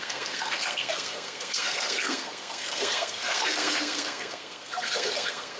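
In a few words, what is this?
water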